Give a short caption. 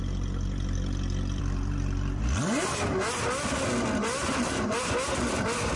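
Straight-piped Ferrari 458 Italia's V8 idling with a steady low note.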